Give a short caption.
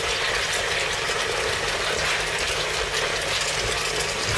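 Beef, peppers and mushrooms sizzling in a hot non-stick frying pan while a plastic spatula stirs and scrapes through them.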